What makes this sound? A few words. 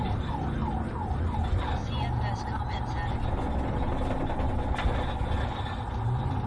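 police siren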